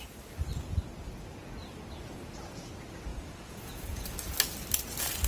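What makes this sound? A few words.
clicks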